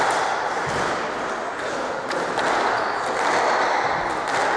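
Squash rally: the ball cracks and thuds off rackets and the court walls in a series of sharp, irregularly spaced hits, over a steady background din in the hall.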